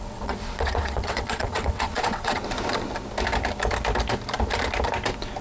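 Keystrokes on a computer keyboard, typing a terminal command: two runs of quick clicks, the first starting about half a second in and the second about three seconds in, with a short pause between them.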